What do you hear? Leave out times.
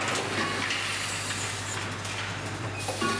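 Automatic cap-and-insert assembly machine running: a steady hum from its vibratory feeders under continuous clatter of parts and hissing.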